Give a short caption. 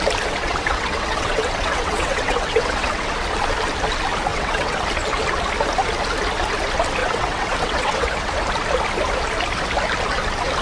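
Calm river water flowing: a steady, even rush of moving water that holds unchanged throughout.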